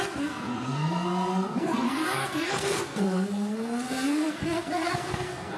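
Racing car engine revving up and down repeatedly while its tyres skid and squeal, spinning doughnuts.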